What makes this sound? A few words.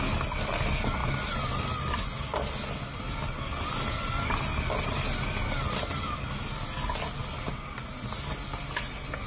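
rotary tumbler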